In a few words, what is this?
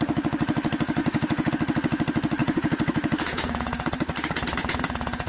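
minibike engine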